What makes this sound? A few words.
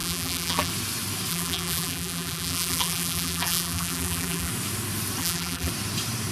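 frying meat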